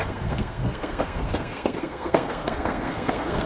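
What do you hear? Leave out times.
Mountain bike rattling and clattering as it rolls over rough rocky ground: tyres on loose stones and the bike's parts knocking, with irregular sharp knocks.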